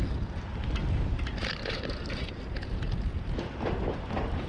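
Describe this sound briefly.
Wind buffeting the microphone of a camera on a moving bicycle, a steady low rumble, with a few sharp knocks and rattles.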